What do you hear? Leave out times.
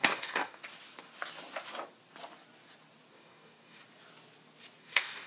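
Sketchbook pages being handled and turned.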